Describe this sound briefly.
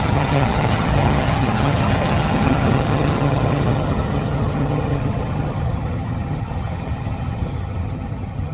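Diesel engine of a 1997 International 4700 truck (a DT466) running as the truck pulls out and drives off.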